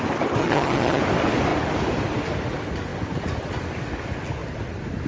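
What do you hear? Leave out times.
Sea waves washing in over shore rocks.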